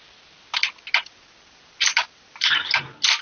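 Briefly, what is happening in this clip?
Computer keyboard typing in short irregular bursts and clusters of keystrokes, picked up over a video-call microphone that cuts to silence between them.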